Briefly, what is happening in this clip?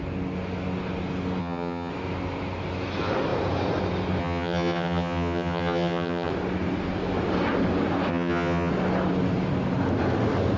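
Jet airliner engines at takeoff thrust over a steady low hum.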